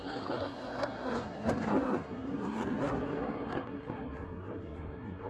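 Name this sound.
jet engine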